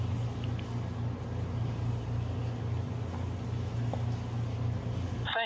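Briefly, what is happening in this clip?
A steady low hum with a faint hiss while a call waits on an automated phone line.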